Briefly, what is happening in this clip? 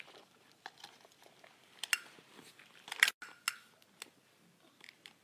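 Scattered light clicks and taps of a hard plastic toy being handled and gnawed by a baby monkey.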